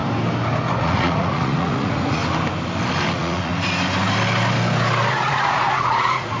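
Banger-racing vans' engines running hard on a tarmac oval, with tyres skidding. A longer skid swells about four and a half seconds in and cuts off a second and a half later.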